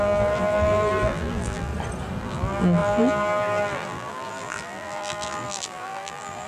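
Cattle bawling three times, each call long and steady in pitch, the third fainter. A few sharp clicks come near the end.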